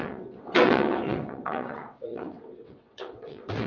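Table football ball and rods knocking on a foosball table during play. The loudest crack, about a second in, rings on, and lighter clacks follow every half second or so. The goal that ends the point falls in this stretch.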